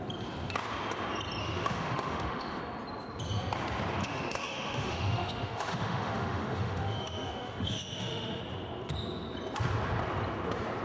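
Badminton rackets striking the shuttlecock in a fast rally, many sharp cracks, with short high squeaks of sports shoes on a wooden court floor.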